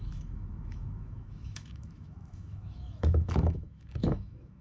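Handling noise from fishing gear being moved about, with a small click, then three heavy thuds a little past the middle, the first two close together.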